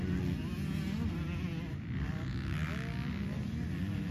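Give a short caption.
Motocross dirt bike engines racing around a track, the revs rising and falling over and over as the bikes accelerate, shift and brake for the turns.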